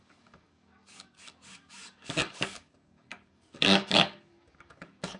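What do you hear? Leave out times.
Makita cordless drill boring into a pine board in a series of short bursts.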